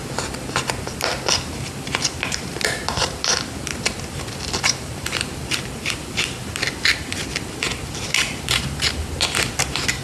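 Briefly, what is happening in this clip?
Small scissors' tips scratching and breaking up pressed eyeshadow in a makeup palette: faint, scattered scrapes, crunches and clicks.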